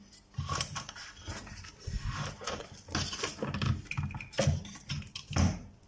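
Irregular clicks, knocks and rustling as hands handle wires and a circuit board inside an inverter welder's metal chassis, with a sharper knock about five and a half seconds in.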